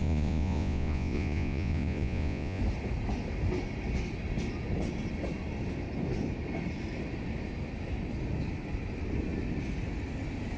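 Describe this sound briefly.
Freight train cars rolling past on steel wheels: a steady low rumble with occasional clacks over the rail joints.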